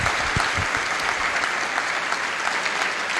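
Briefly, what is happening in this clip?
An audience applauding.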